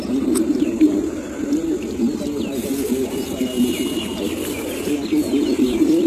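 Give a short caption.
Doves cooing over and over, many calls overlapping, with small birds chirping faintly above them.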